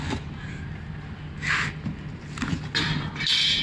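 Cardboard box being cut open and unpacked: a blade scraping through packing tape and cardboard rubbing on cardboard, in a few short scrapes, the loudest near the end.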